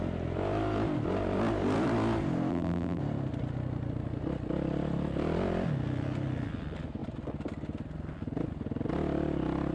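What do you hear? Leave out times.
Suzuki motocross bike engine heard from on the bike while riding a dirt track, its pitch rising and falling again and again as the throttle opens and closes through the turns and bumps.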